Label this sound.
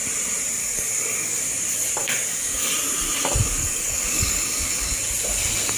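hiss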